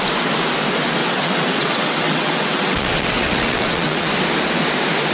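Steady, even hiss of outdoor background noise on the river, with no distinct events; the low rumble rises slightly about two and a half seconds in.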